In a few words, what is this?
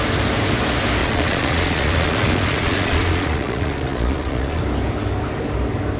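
running water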